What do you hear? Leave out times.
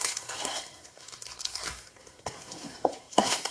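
Crinkling of foil-wrapped trading card packs as they are handled and lifted out of a cardboard box and stacked, in uneven bursts with light clicks and taps.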